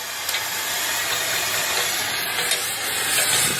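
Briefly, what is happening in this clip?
Oxy-fuel cutting torch hissing steadily against the steel of an excavator bucket, with sharp hammer strikes on the steel at irregular intervals, about six in all.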